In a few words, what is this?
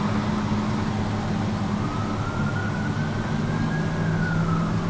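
siren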